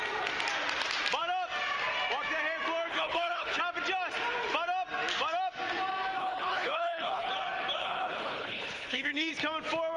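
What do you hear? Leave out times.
Spectators and coaches shouting encouragement and instructions at the wrestlers, several voices overlapping over a crowd murmur.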